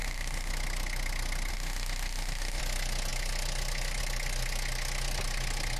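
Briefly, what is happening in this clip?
1988 Toyota 4x4's diesel engine idling steadily with its oil filler cap off, while Seafoam is poured into the oil filler hole.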